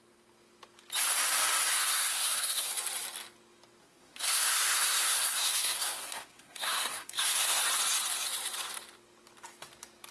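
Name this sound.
electric screwdriver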